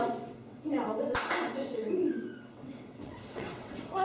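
Performers talking on a small stage, with one sharp smack about a second in.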